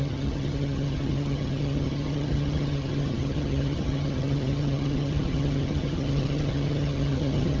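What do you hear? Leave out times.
Steady low road and engine noise heard inside a Mercedes-Benz car's cabin as it drives uphill at road speed.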